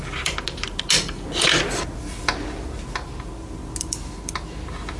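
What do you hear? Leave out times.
Small magnetic balls clicking and clacking as they snap together and are pulled apart by hand, in quick irregular clicks.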